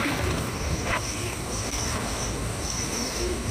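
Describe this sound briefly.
Water swishing and sloshing in several soft surges as a person wades waist-deep through floodwater, with insects chirping steadily in the background.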